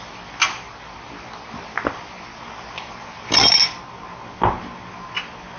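A handful of sharp metal clanks and clinks from the steel frame and track parts of a portable sawmill being handled, the loudest a ringing double clank a little past halfway.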